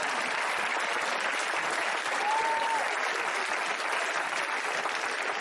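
Live theatre audience applauding steadily, with a brief held tone rising above the clapping about halfway through.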